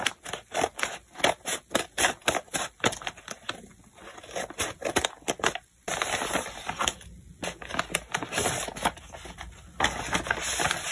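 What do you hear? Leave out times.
Handmade paper blind bags being handled, crinkling and rustling in many quick crackles.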